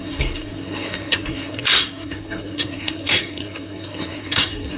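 Metal fork clinking against a ceramic plate about five times as food is picked up, the louder clinks a little over a second apart, over a steady low hum.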